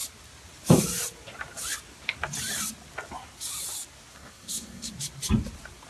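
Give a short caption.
Cord being drawn through a braided knot on a mandrel: a series of soft swishing rubs as the cord slides through the pattern.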